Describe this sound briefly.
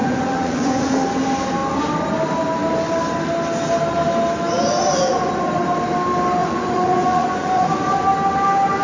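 A man's voice chanting verse in long, slowly wavering held notes into a microphone, over a steady background hiss.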